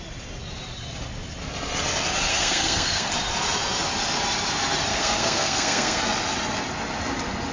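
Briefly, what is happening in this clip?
Cone fountain firework (anar) hissing as it sprays sparks.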